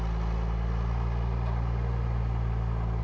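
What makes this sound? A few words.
excavator engine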